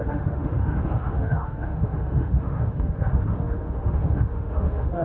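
A moving road vehicle: steady low engine and road rumble while driving.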